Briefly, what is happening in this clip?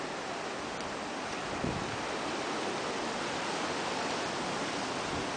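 Sea surf breaking and washing up a sandy beach, a steady even hiss of waves.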